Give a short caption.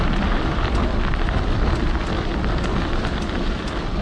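Wind buffeting the microphone with road and traffic noise during a bicycle ride, with small rattles throughout.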